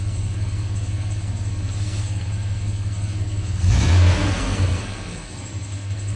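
Chevrolet Silverado's 4.3-litre V6 idling steadily at about 690 rpm, heard from inside the cab. It runs smoothly with no misfires now that a new distributor cap and rotor have cured a weak spark on cylinders 1 and 2. A brief, louder rush of noise comes about halfway through.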